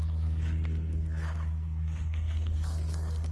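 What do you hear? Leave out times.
A steady low hum with a few faint rustles over it.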